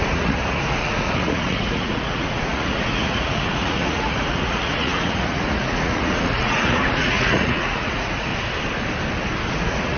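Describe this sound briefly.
Steady beach ambience.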